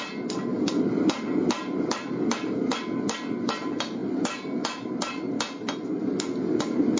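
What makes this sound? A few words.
hammer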